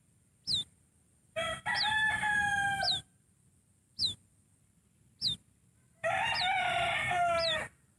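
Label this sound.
rooster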